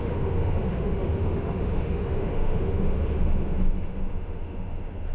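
MAN A22 city bus running on the road: a steady low engine and drivetrain rumble that grows louder about halfway through, then eases.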